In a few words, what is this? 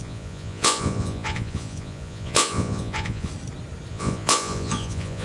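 rooster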